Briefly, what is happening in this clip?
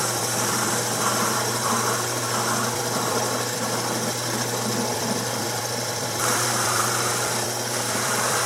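Small metal lathe running steadily with a hum as its cutting tool turns a metal bar held in the chuck.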